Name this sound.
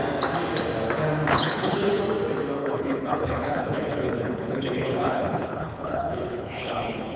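table tennis ball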